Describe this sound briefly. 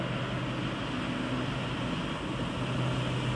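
Peat loading plant running, conveyor belts and machinery giving a steady mechanical hum.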